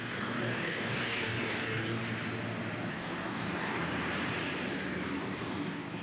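A motor vehicle driving past close by on the road, its engine running under a loud rush of tyre and road noise that swells twice.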